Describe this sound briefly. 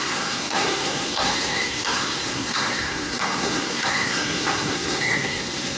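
Concrete floor grinding machines running as a steady hiss.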